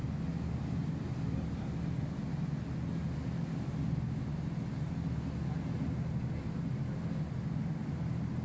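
A dhow's engine running steadily: a loud, even, low hum.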